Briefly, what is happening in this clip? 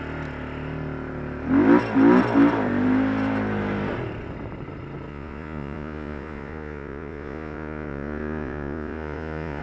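Honda TRX quad's engine revving up and down with the throttle as it is ridden.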